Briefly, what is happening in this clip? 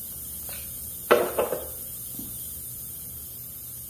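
Workbench handling sounds of guitar parts on a solid-body electric guitar: a quick run of about five light clicks.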